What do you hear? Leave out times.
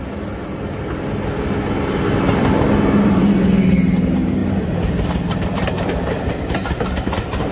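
A diesel locomotive passes close by at speed.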